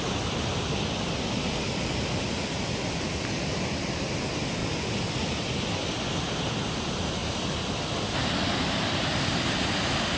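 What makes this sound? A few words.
waterfall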